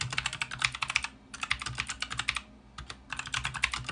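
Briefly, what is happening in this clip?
Fast typing on a Redragon Vata Pro K580 RGB Pro full-size mechanical keyboard with Outemu switches: dense runs of key clicks, broken by brief pauses between words.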